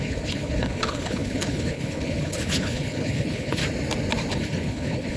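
Scattered light clicks and taps of a plastic margarine tub and its lid being handled over a hard plastic cooler lid, the sharpest click about four seconds in, over a steady low outdoor rumble.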